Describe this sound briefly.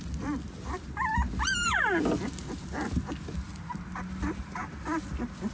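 Young puppies whimpering and squealing.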